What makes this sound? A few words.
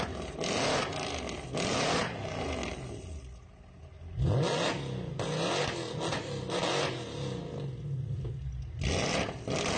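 car exhaust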